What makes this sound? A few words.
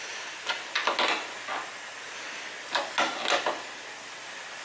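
hand tool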